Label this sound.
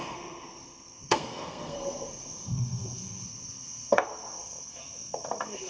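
hammering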